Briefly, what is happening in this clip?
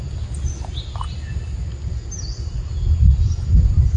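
Outdoor ambience: a steady low rumble of wind on the microphone.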